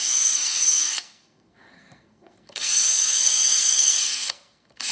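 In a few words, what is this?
power drill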